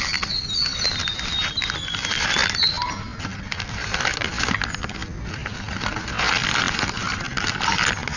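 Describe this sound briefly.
Newspaper wrapping crinkling and rustling in irregular bursts as it is pulled open by hand.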